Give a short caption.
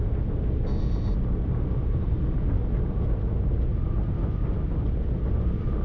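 Steady low road and engine rumble inside a truck cab cruising at motorway speed, with a faint steady whine above it.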